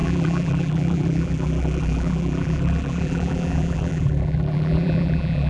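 Motorcycle engine running steadily under way on a rough gravel track. A hiss sits above the engine note and eases a little about four and a half seconds in.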